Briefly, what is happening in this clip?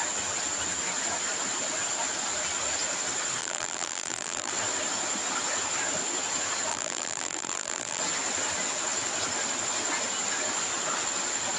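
Gold-ore slurry pouring steadily from drain pipes into cloth bags in a concrete tank, a continuous rushing wash with a constant high-pitched whine above it, as the drums are emptied.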